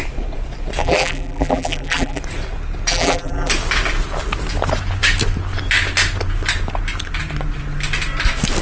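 Close-miked eating sounds: irregular wet mouth smacks and chewing on soft cream-topped sponge cake, with occasional small clicks of a spoon against the plate.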